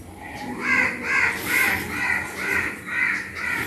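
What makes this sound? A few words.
crow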